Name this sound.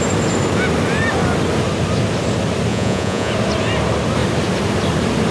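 birds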